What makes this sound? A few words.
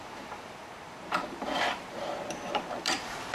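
badminton string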